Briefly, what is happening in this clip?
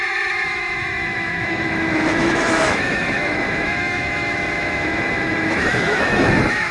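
MJX X800 hexacopter's six motors and propellers whining in flight under the added weight of a keychain camera. The pitch wavers up and down as the throttle is worked.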